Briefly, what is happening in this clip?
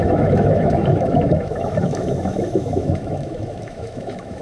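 Muffled underwater rushing from a scuba diver's regulator and exhaled bubbles.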